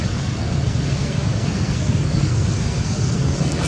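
Steady low rumbling background noise, with a faint click near the end.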